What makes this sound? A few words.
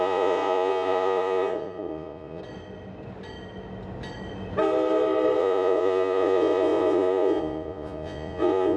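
train horn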